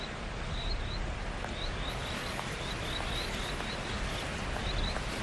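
Outdoor field ambience: a steady low rumble of background noise with a small bird chirping faintly, short high notes in little groups of two or three about once a second, and a few faint ticks.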